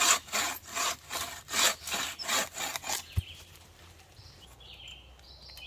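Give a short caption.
Bow saw cutting through a dead branch with fast, even back-and-forth strokes.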